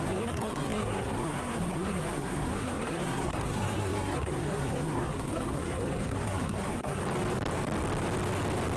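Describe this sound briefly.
Boat engine running steadily under way, with wind rushing across the microphone.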